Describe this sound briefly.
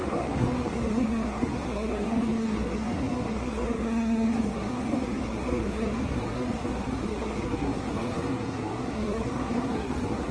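Diesel engine of a large Caterpillar wheel loader running under load. Its pitch rises and falls several times as the loader scoops coal and lifts its bucket.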